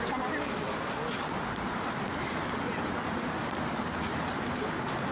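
Indistinct distant voices of players and onlookers over a steady outdoor background hiss, with no clear bat contact.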